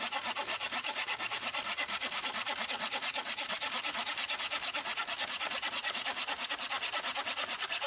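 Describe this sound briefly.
Small hand saw cutting through a dry dead branch with fast, even back-and-forth strokes.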